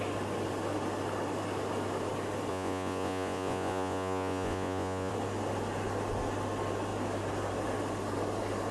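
Steady low hum and even hiss of the aeration in a room full of aquarium tanks: air pumps running and air bubbling through the sponge filters.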